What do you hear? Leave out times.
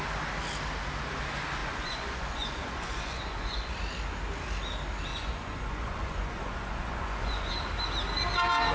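Diesel freight locomotive approaching, its engine and train rumble growing steadily louder.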